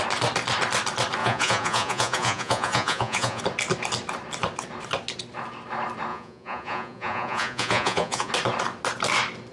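Tarot cards being shuffled by hand: a fast, dense run of card clicks for about five seconds, then slower, scattered flicks of cards with one sharper snap about nine seconds in.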